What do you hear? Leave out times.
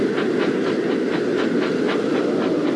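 Hornby Dublo model N2 tank engine and mail coaches running along 00 gauge model track.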